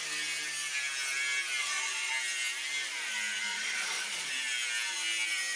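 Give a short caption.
Angle grinder with a cut-off wheel cutting through steel plate: a steady high whine over a gritty hiss, its pitch shifting slightly.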